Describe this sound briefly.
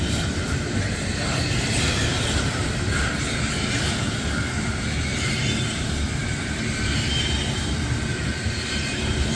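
Double-stack container train rolling past at close range.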